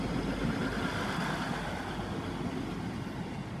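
Class 156 Super Sprinter diesel multiple unit pulling away and passing close by: its underfloor diesel engines running under power with wheel and rail noise, a steady rumble that eases off slightly as the train draws away.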